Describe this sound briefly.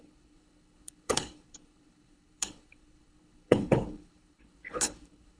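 Metal drinking straws clinking and tapping against a glass tumbler while stirring a thick smoothie: about ten sharp clinks, irregularly spaced.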